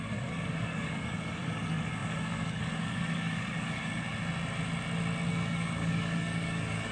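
Massey Ferguson 385 tractor's diesel engine running steadily under load while pulling a rear-mounted tiller through the soil.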